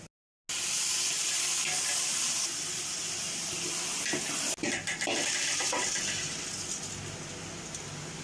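Hot oil with fried onions sizzling as soaked rice goes into a large cooking pot, with a cluster of metal clanks, a ladle or container against the pot, about four and a half seconds in.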